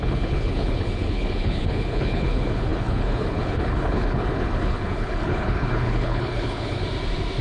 Construction sound, Bird sound, On the river bank, Train passing, Dog barking, Garbage truck arrives, traffic sound
Binaural recordings, Sony PCM D100+ Soundman OKM II